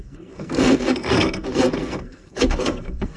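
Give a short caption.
Wet drain-cleaning cable being pulled and handled under a sink, rubbing and scraping against the cabinet and pipes in irregular bursts.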